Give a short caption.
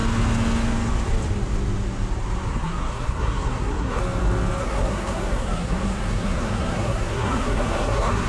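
Spec Miata's Mazda four-cylinder engine heard from inside the cockpit, running hard at high revs under racing load. Its pitch dips and climbs again a few times.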